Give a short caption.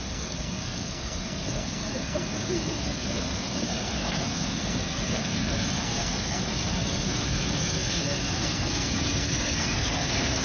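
Narrow-gauge steam locomotive letting off steam.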